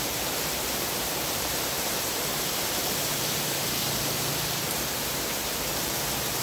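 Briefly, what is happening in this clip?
Heavy rain pouring steadily onto a wet street, with traffic passing through the water.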